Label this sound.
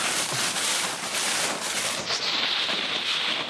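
spray paint can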